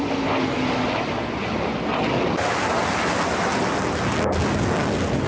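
Loud rushing noise of a passing vehicle, with a tone that falls in pitch as it goes by and fades out about a second in.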